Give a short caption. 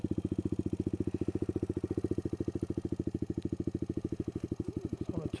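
Sinnis Blade X trail bike's single-cylinder engine idling in neutral, a steady, fast, even putter.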